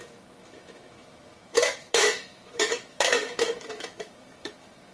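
Thin aluminium lid, cut from an aerosol can, clinking against the rim of a thick aluminium mug as it is set on and handled: a quick run of sharp metallic clinks with a short ring, starting about two seconds in and ending just before five seconds.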